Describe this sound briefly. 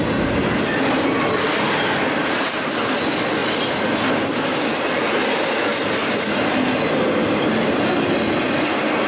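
An intermodal freight train's cars rolling past close by: a steady, loud rumble of wheels on rail with repeated clicks over the rail joints and some metallic wheel squeal.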